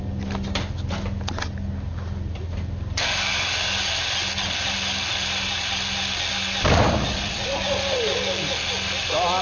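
Pratt & Whitney R-985 Wasp Jr. nine-cylinder radial engine cranking over on its starter and turning the propeller, growing louder and rougher about two and a half seconds in. About six and a half seconds in comes one sharp, loud backfire bang: the magneto timing was set with top dead centre on the wrong stroke, not the compression stroke. A voice exclaims just after the bang.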